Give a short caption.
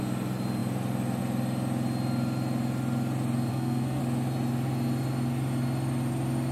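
Candy washing machine in its final spin at up to 1600 rpm: a steady motor and drum hum.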